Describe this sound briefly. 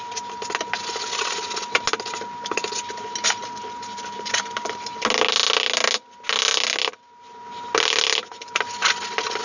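A float and straightedge scraping and rubbing across sand-and-cement mortar while a shower preslope is spread and smoothed: a gritty scraping with frequent small knocks.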